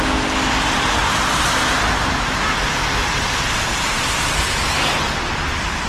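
City road traffic: a steady rush of cars passing on a snowy street.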